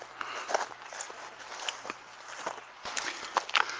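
Footsteps of a person walking while filming: soft, irregular steps, fairly faint.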